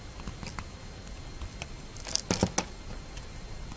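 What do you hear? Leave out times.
Utility-knife blade cutting into a bar of soap.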